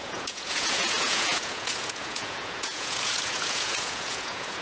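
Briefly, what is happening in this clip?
Machete blade striking palm and rattan stems.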